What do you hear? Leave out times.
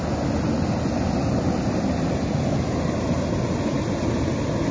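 Muddy floodwater pouring over a mill dam's spillway and rushing downstream, a steady, unbroken rush of water. The creek is in flood after heavy rain.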